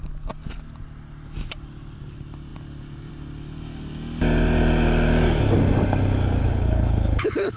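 Quad bike (ATV) engine running: faint and steady at first with a few clicks, then suddenly much louder and close about four seconds in, running on steadily for about three seconds.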